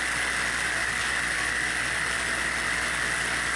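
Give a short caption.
Vibratory bowl feeder running steadily: the hum of its vibratory drive under a constant rattle of plastic caps vibrating along the stainless steel bowl and discharge track.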